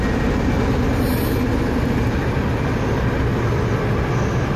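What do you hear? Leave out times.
Double-decker bus engine running in a steady low drone as the bus pulls away from its stand.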